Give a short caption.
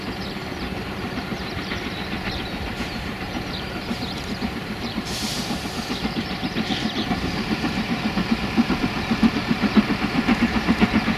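Steam locomotive working hard as it approaches with a passenger train: a distant steady rumble.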